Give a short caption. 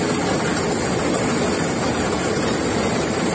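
Malkit combine harvester running steadily under load, its engine and threshing machinery making a loud, continuous dense noise as it threshes dry okra plants.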